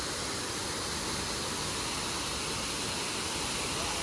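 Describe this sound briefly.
River floodwater pouring through the openings of a weir-cum-causeway and churning in the white water below: a steady, loud rush of water.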